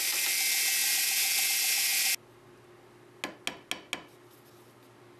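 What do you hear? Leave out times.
Belt grinder running steadily while the antler handle and its pin are sanded to remove the big scratches.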